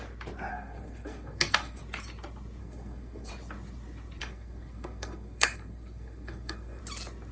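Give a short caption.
Scattered small clicks and taps of metal and plastic parts being handled while a carburetor is worked onto the intake of a Husqvarna 246 chainsaw.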